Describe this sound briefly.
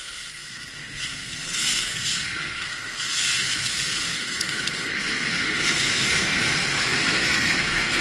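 Skis sliding and scraping over groomed piste snow.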